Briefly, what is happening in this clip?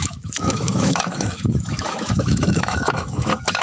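Seawater splashing and sloshing, with irregular knocks and scrapes.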